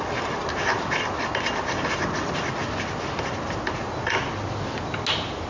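Gloved hands working in a car's engine bay: light rubbing and scraping with scattered small clicks, two sharper clicks about four and five seconds in.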